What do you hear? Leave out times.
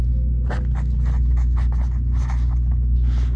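A pen writing on paper in short, irregular scratchy strokes, over a steady low hum.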